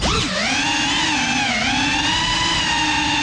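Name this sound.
drone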